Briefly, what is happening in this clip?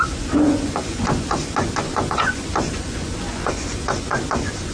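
Chalk writing on a chalkboard.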